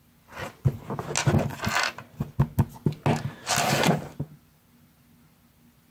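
Close handling noise: an irregular run of clicks and rustles right at the microphone while eyeshadow is brushed onto the eyelid, stopping a little over halfway through.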